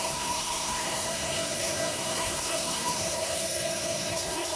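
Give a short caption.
Router spindle on a Panasonic six-axis robot cutting plastic: a steady whine with several pitches that shift slightly up and down now and then, over a constant rushing noise.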